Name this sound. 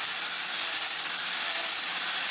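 angle grinder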